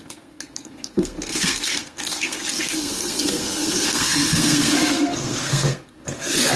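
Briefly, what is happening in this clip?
Clear plastic shrink wrap crinkling and tearing as it is handled and pulled off a bundle of transmission fluid bottles. The rustling comes in irregular spells.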